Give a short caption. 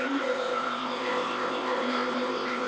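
Steady machinery hum of a gravel carrier's grab crane, its engine and winches running as it unloads gravel, with the pitch shifting slightly as the load changes.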